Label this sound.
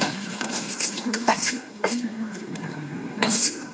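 liquid pouring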